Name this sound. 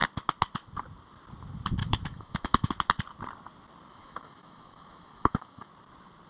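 hammer and chisel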